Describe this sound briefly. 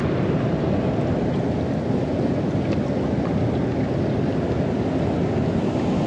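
Steady low rushing noise.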